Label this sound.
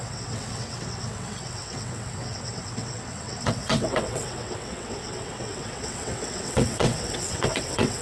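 hammer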